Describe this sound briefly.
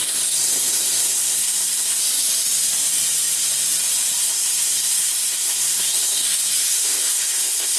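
Electric angle grinder running with an abrasive disc, grinding rust off small hand-held steel scale parts: a steady, even hiss that does not let up.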